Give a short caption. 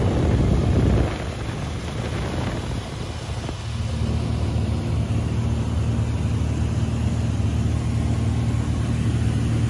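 Beechcraft Debonair's piston engine and propeller droning steadily, heard inside the cabin in flight.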